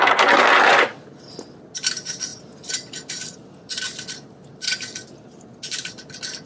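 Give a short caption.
Wheel and tire being hung on a truck's front hub.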